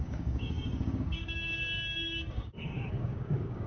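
A vehicle horn sounds one steady blast of about a second, over street traffic rumble, with a thin high steady tone in the first second before it.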